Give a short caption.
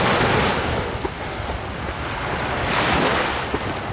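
Small waves washing onto a sandy shore.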